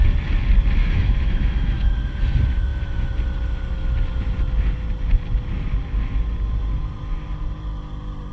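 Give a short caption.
Motorcycle engine running with wind rushing over the microphone; the engine note falls slowly as the bike eases off, and the wind noise fades.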